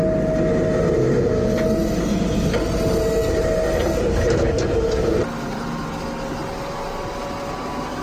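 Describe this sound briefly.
Diesel engine of a farm loader running steadily while it scoops bed-pack manure into a manure spreader.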